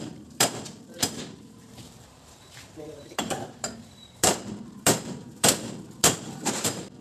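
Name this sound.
sledgehammer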